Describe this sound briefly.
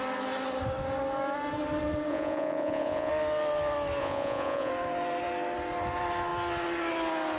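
Several racing motorcycles' engines running hard through a bend, their overlapping tones rising and falling as the bikes go past.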